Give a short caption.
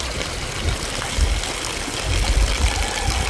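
Steady rush of running water.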